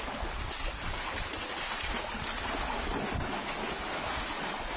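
Water rushing and splashing through a narrow wooden channel, a steady gush, with a single knock about three and a half seconds in.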